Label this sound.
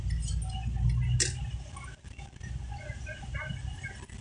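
car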